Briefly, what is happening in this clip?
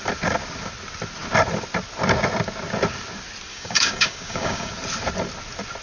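Irregular knocks and scrapes of wooden beehive boxes and frames being handled, mixed with puffs from a beekeeper's bellows smoker. A faint steady high whine runs underneath.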